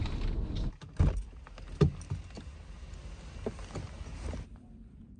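Low rumble of a Toyota 4Runner rolling into a parking space. It breaks off suddenly after about a second and a half, giving way to scattered clicks and knocks of things handled inside the parked car, one sharp knock about one and a half seconds in. The last second or so is quiet and muffled.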